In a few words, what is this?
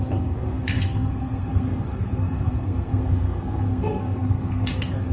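click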